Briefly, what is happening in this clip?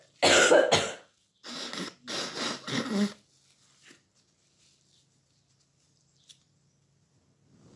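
A man coughing in several fits.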